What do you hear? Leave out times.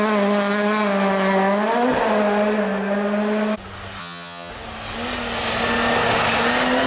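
Peugeot 206 rally car's engine held at high revs on a snowy stage.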